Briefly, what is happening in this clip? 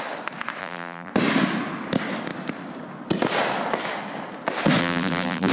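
Aerial fireworks going off in quick succession.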